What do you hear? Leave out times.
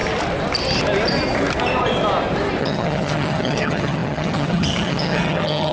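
Basketball game in play in a large gym: the ball bouncing on the hardwood court in short sharp knocks, under a steady mix of crowd and player voices and shouts.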